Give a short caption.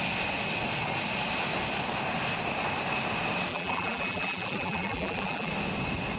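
Jet engines of a B-1B Lancer bomber taxiing: a steady high turbine whine over a low rumble.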